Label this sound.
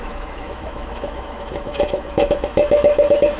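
metal column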